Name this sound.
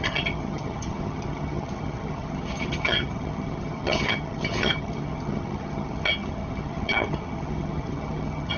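knife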